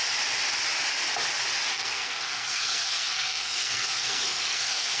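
Loud, steady sizzling of hot oil with fried onions and ground spices just after a splash of water is added to the pan, the water flashing to steam as the mixture is stirred with a silicone spatula.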